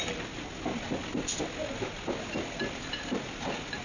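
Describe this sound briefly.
Kitchenware handled while cooking: faint scattered taps with a few sharp clicks.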